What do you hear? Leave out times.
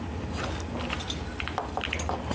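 Rubber boot being worked down over a diesel heater's glow pin wires by hand.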